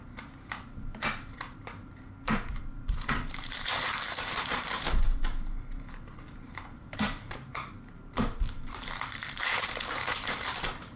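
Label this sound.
card pack wrapper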